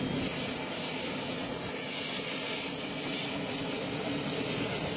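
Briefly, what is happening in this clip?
A train running with a steady rumble.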